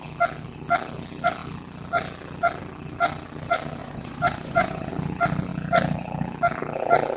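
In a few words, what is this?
unknown noise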